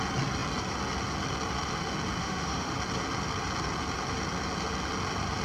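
Propane hand torch burning steadily under a paper cup of water, a constant even hiss.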